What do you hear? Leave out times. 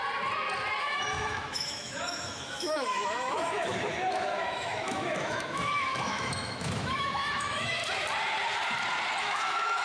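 Basketball game on a gym floor.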